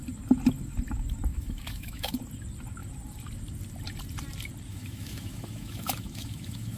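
Hands groping through thick mud and shallow muddy water, squelching and sloshing in scattered small splashes over a steady low rumble, with one louder splash near the end.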